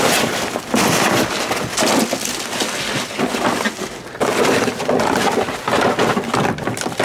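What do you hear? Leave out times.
Rummaging through a dumpster of store waste: plastic bags and cellophane wrappers rustling and crinkling, with glass bottles and tin cans clinking and knocking.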